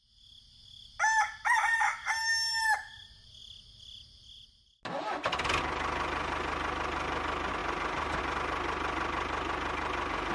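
A rooster crows once. A few seconds later an engine starts abruptly and runs steadily for about six seconds, then fades out; it plays over the toy tractor.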